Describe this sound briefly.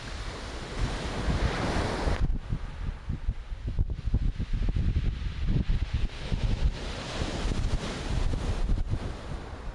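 Waves washing on a shingle beach, with wind on the microphone, the noise swelling and fading.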